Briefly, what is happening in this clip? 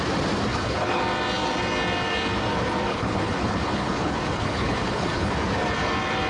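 Loaded freight tank cars rolling past at close range with steady wheel and rail noise.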